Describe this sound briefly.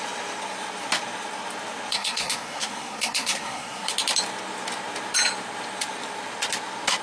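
Small hammer knocking apart plaster investment to free an aluminium casting: sharp knocks in quick runs.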